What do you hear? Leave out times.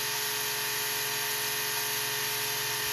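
Pressure washer running steadily: its motor hums while the water jet hisses against a concrete wall, stripping off green moss.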